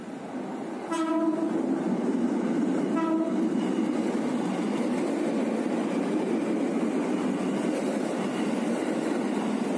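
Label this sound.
train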